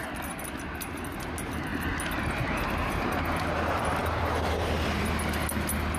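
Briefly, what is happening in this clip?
Cars passing on a wet street.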